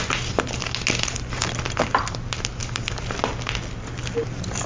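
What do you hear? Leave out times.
Dyed, glitter-topped chalk blocks crushed and crumbled by hand in a bowl: irregular crunches and gritty crumbling as chunks break and powder shifts, over a faint steady low hum.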